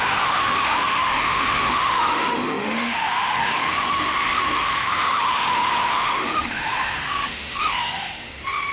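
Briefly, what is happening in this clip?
Car tyres squealing loudly and continuously as the car drifts on cobblestones, spinning up thick tyre smoke, with the engine revving beneath.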